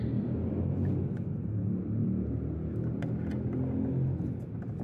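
Steady low rumble with a few light clicks about three seconds in.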